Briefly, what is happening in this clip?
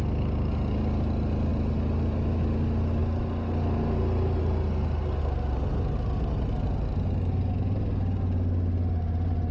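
ATV engine running, its low tone stepping up and down with the throttle.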